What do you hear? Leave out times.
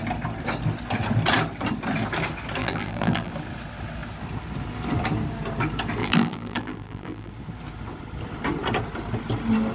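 Caterpillar hydraulic excavator's diesel engine running under working load as the boom and bucket swing and dig.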